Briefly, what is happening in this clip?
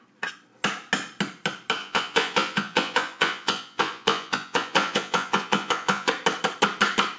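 A kitchen knife stabbed again and again into the metal lid of a tin can to punch it open.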